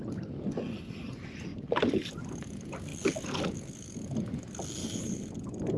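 Choppy water lapping and slapping against a plastic kayak hull, with a few louder slaps about one and a half, two and a half and five and a half seconds in, over wind noise on the microphone.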